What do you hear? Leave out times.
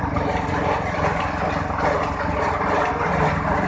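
Ghota almond-grinding machine running: a steady motor hum with a rough, even noise over it and no let-up.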